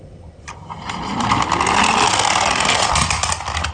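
Toy garbage truck's spring-drive motor gears whirring with a rapid ticking buzz, as the wheels wind the motor and the truck runs off. The buzz swells from about a second in and stops just before the end.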